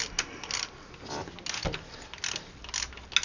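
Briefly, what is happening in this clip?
Ratchet wrench clicking as it is swung back and forth to tighten a bolt.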